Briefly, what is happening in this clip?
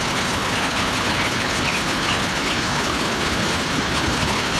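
Water pouring over the steps of a concrete dam spillway: a steady rushing hiss.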